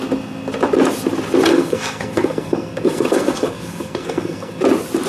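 Cardboard product box being handled and pulled apart by hand: scattered light taps, scrapes and rubbing, with the loudest knock about four and a half seconds in.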